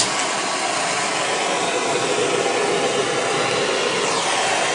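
Handheld butane torch clicking alight about a fifth of a second in, then burning with a steady rushing sound as it is played over wet epoxy resin to pop surface bubbles.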